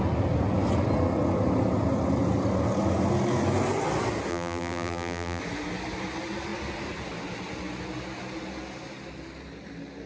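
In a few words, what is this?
race cars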